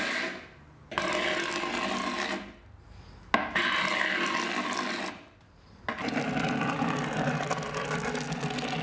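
Old paint being scraped by hand off a wooden dresser, in several strokes a second or three long with short pauses between them. The strokes grow longer toward the end.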